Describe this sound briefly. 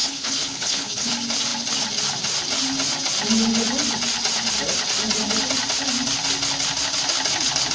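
Homemade mini steam engine running, its cylinder made from aluminium pipe puffing steam in a fast, even chuff as the flywheel spins, over a steady hiss of escaping steam.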